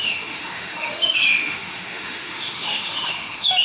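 Birds chirping and calling in short notes, with a sharp downward-sliding call near the end that is the loudest sound.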